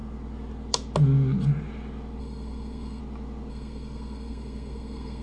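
A washing machine runs with a steady low hum in the background. About a second in there is a single sharp click, then a brief low voice sound.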